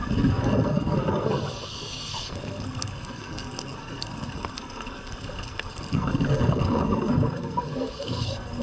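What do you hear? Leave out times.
Scuba diver's regulator underwater.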